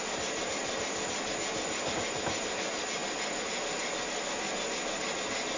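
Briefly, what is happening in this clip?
A few light knocks and clicks.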